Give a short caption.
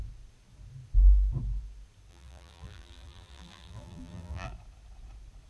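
Kayak paddling heard through a bow-mounted action camera.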